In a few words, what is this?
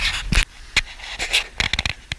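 boat knocks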